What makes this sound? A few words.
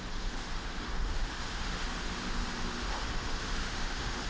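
wind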